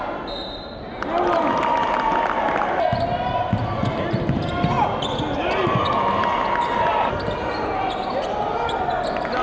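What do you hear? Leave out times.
Basketball game sound in a gym: crowd voices and noise with basketballs bouncing on the court, changing abruptly several times as the footage cuts between games.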